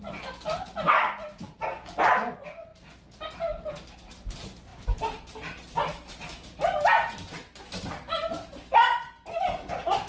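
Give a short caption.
Small dog barking and yipping excitedly in many short barks while it plays at batting a balloon.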